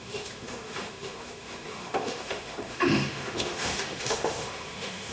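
Hands mixing flour and water into dough in a stainless steel pot: faint rustling and light knocks against the pot, with a louder bump about three seconds in.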